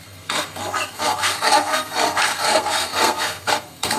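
Perforated metal spoon scraping and stirring melting jaggery syrup around a metal kadhai, quick repeated rasping strokes. A sharp knock comes about half a second in and another near the end.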